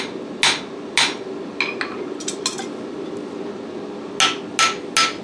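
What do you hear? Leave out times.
Blacksmith's hand hammer striking hot O1 tool steel on the anvil while forging an axe head.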